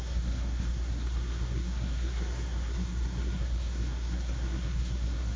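Steady low hum of background room noise, with no distinct sounds.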